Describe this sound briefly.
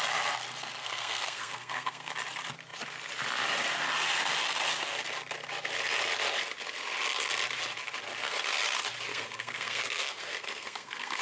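Suede and leather of a sewn bag crumpling and rubbing as it is worked by hand and turned right side out, in irregular rustling, creasing swells.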